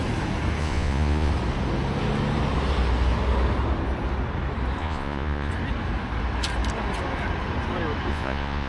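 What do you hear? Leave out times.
City street ambience: a steady rumble of road traffic from cars on the avenue, with passersby talking.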